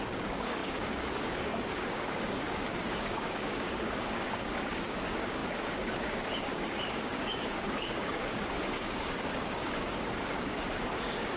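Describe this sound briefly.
Steady, even hiss of background noise, like running water, with a few faint short high chirps now and then.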